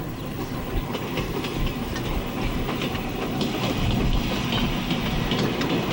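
Short freight train, a small ED20 electric locomotive hauling wooden wagons, running past with its wheels clicking over the rail joints. The clicks come unevenly over a low rumble and are thickest in the middle.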